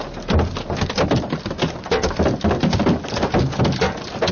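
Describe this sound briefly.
Hail and heavy rain drumming on a car's roof and windows, heard from inside the cabin: a loud, dense, unbroken patter of hard hits.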